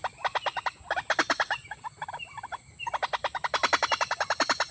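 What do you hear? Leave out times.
Watercock calling.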